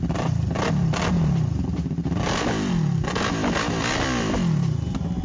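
Yamaha R3's parallel-twin engine through a Yoshimura aftermarket exhaust, idling and then revved in several quick throttle blips, the pitch falling back after each one. The engine sound cuts off just before the end.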